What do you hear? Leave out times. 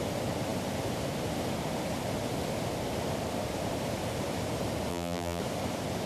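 Waterfall.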